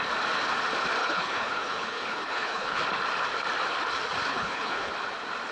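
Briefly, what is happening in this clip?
Whitewater rapid rushing steadily, heard up close from an action camera riding at water level through the rapid.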